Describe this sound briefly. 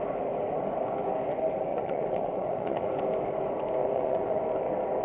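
Model train running along its track, heard from a camera riding on the train: a steady running hum with faint tones from the motor and gears, and light ticks from the wheels on the track.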